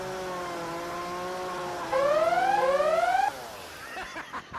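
Chainsaw running at a steady pitch. About two seconds in it revs twice, louder, each rev rising in pitch, and it drops off about three and a half seconds in.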